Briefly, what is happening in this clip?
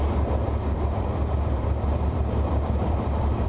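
Moving train heard from the front of a banking locomotive coupled behind steam locomotive Ab 608's tender: steady low rumble of the running train with wheels clattering over the rails.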